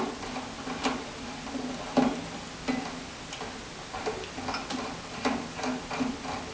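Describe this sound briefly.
Classical guitar tuning machine being turned to slacken and unwind a nylon string.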